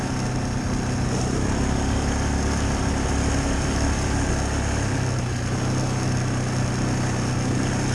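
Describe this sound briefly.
Yamaha ATV engine running hard on a trail ride, its note stepping up and down a few times as the throttle changes, over the rush of tyres and wind.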